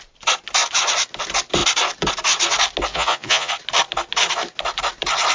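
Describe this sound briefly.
Felt-tip marker nibs scratching across paper in quick, short back-and-forth strokes as letters are coloured in, with a couple of brief pauses between runs of strokes.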